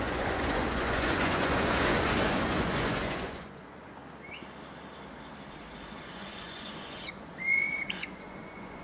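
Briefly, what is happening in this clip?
A steam-hauled freight train of box wagons rolls past close by, its wheels clattering over the rail joints with some squeal.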